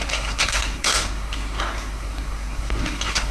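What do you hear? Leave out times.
Typing on a computer keyboard: uneven runs of keystroke clicks with short pauses between them, over a faint steady low hum.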